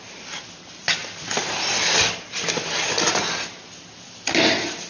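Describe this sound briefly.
Handling noises: scattered sharp clicks and knocks with some rustling.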